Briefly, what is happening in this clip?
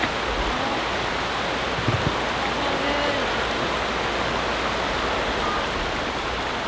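Mountain river rushing over rocky rapids.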